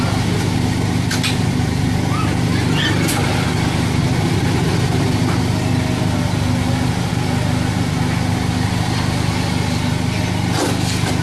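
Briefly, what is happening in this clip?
Motor vehicle engine running steadily with a low hum, with a few brief sharp clicks or knocks.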